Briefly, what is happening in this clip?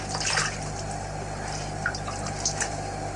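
Water splashing and trickling in a washbasin as a man washes, coming in irregular splashes.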